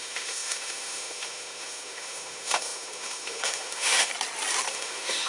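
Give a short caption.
Leaves rustling with scattered sharp clicks as a long-tailed macaque tugs at foliage and feeds on leaves.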